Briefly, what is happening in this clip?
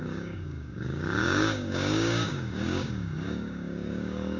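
A snorkeled mud ATV's engine runs steadily at low throttle as it crawls through deep mud water.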